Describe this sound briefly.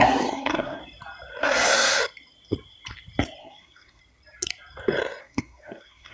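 Close-miked mukbang eating sounds: a person chewing spiced chicken, with wet mouth clicks and smacks.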